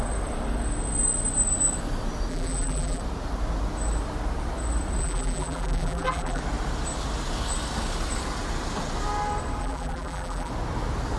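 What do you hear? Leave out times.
Wind rumbling on a bicycle-mounted microphone.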